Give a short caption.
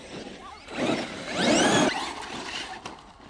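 Radio-controlled monster trucks driving hard over dirt: their motors whine, rising and falling in pitch as they accelerate and let off.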